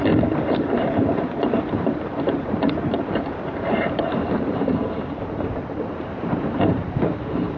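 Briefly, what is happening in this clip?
Wind rushing over the microphone and water noise from a small sailboat under way, with scattered knocks and rattles of gear being handled.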